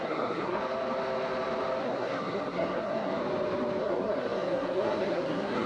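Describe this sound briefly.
Chime whistle of a doubleheader of two Lima-built 2-8-4 Berkshire steam locomotives blowing three long blasts as the train approaches at speed, over the steady rumble of the working train.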